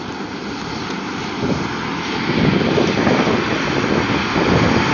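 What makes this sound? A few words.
tractor and baler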